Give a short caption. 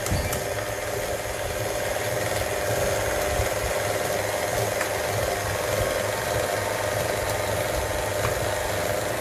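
KitchenAid Artisan stand mixer running steadily on a low speed, its motor and gears whirring as the beater turns through creamed butter and sugar.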